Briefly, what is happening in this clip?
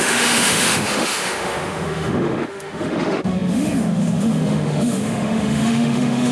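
Several classic racing car engines running hard on track, their notes overlapping and rising and falling in pitch as the cars accelerate, change gear and pass by.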